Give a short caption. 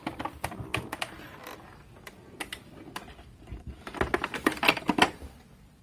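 Hands handling the plastic cabinet, carry handle and vented back cover of a Philips T12R630 portable black-and-white TV: bursts of sharp plastic clicks and knocks.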